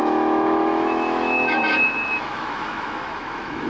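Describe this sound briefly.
Car engine revving.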